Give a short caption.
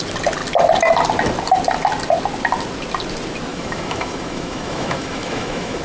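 Thick tomato sauce glugging and plopping out of an upturned glass jar into a stainless steel pot, in a run of short pulses.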